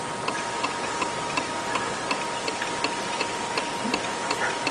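Regular, even ticking, nearly three ticks a second, over a faint steady high tone.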